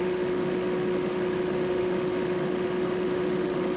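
Steady room tone: an even hiss with a constant faint hum tone underneath, unchanging throughout.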